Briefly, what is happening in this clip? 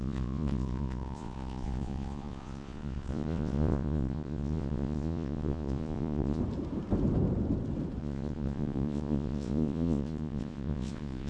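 Thunderstorm: heavy rain under a long, continuous low rumble of thunder.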